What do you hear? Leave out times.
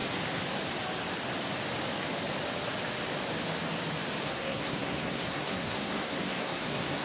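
Steady rush of falling water from a waterfall pouring over a rock tunnel's mouth and water running down the tunnel's walls and floor, loud and unbroken.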